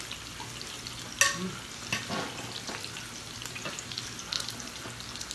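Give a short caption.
Meat sizzling steadily on a tabletop Korean barbecue grill plate.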